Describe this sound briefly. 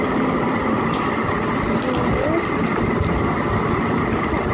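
Steady mechanical hum with a few thin whining tones over a low rumble, dotted with scattered faint clicks.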